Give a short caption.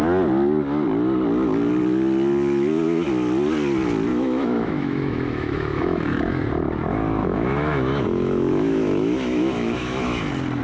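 Several motocross bikes' engines revving hard on the track, their pitch rising and falling over and over as they accelerate and back off, with more than one engine sounding at once.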